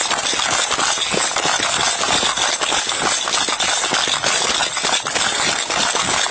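Running footsteps crunching on the gravel ballast of a railroad track, with a body-worn camera rubbing and rattling against clothing at each stride.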